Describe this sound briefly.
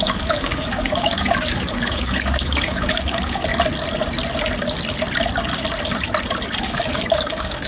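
Steady trickling and bubbling of aquarium water circulating through the tank, with a steady hum underneath.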